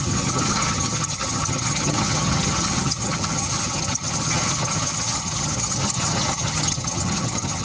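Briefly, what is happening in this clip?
Buttermilk-batter pua fritters deep-frying in hot oil in a kadhai: a steady sizzle, with a steel ladle stirring and turning them.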